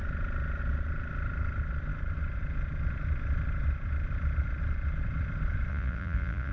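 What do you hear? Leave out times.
BMW R850GS boxer-twin engine running while the motorcycle is ridden, under a heavy low rumble of wind on the microphone.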